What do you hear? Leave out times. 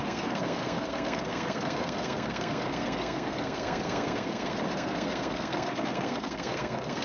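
Heavy rain and hail pelting a car's roof and windshield, a steady loud hiss with no break.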